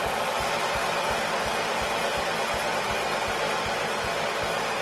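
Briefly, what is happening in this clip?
Electric starter cranking the freshly rebuilt 16-horsepower engine of a 1978 John Deere 316 garden tractor. It gives a steady whine with a rapid, even chug of compression strokes.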